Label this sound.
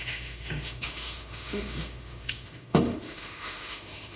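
glass jar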